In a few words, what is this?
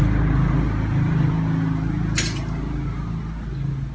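vehicle engine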